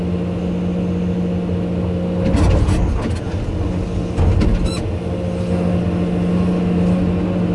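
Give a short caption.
Komatsu PC210 excavator's six-cylinder diesel running under load as the bucket digs out a tree stump, its steady hum dropping out and returning several times.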